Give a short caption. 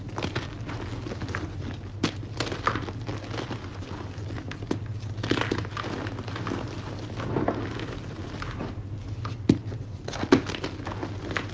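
Homemade gym chalk blocks being squeezed and crumbled by hand into loose chalk powder. The sound is a dense run of dry, irregular crunches and crackles, with sharper snaps here and there as pieces break.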